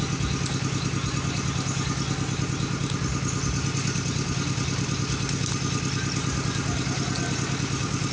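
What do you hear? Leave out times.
An engine idling steadily: a low, even hum that does not change, with a few faint clicks.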